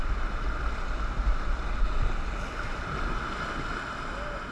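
Steady rush of river water through a whitewater rapid around an inflatable raft.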